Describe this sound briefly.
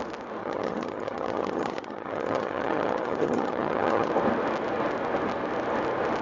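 Steady road noise of a car driving at highway speed: tyres rolling on the pavement, with wind.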